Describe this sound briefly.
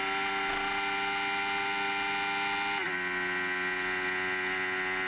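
Sport motorcycle engine running hard at high speed with wind rushing past, heard from the bike itself. Its pitch holds high with two brief breaks.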